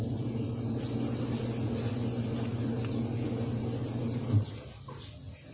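Steady low motor rumble, which fades away about four and a half seconds in.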